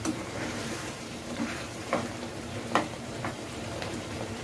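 A metal spatula stirring grated bottle gourd cooking in milk and cream in a pan, over a soft steady sizzle, with about four sharp clicks of the spatula against the pan.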